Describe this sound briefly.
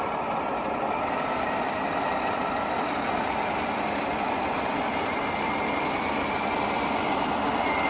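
Electric motor and gear drive of a 1/10-scale RC Bronco crawler whining as its tyres churn through thick sticky mud.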